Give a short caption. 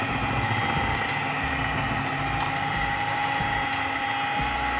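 Electric hand mixer running steadily with a constant motor whine, its twin beaters whisking flour into beetroot cake batter in a bowl.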